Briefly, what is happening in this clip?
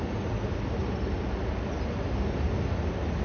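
Diesel railcar running, a steady low rumble as the unit rolls slowly along depot tracks.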